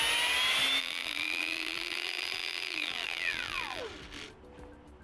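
Ryobi R18PDBL-0 18V brushless hammer drill spinning free with no load, its motor and gearbox whine rising slowly in pitch as the trigger is squeezed further. About three seconds in it winds down over a second or so to a stop. It starts again right at the end.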